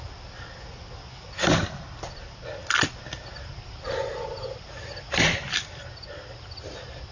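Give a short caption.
Axe chopping into a box elder log.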